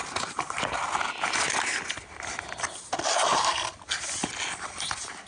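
Fingers closing up a cardboard kit model boxcar: light scraping and rustling of card against card, with a few sharp clicks, the clearest about a second in.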